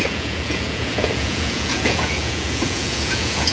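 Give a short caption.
Passenger coaches of a train rolling slowly past: a steady rumble of steel wheels on rail.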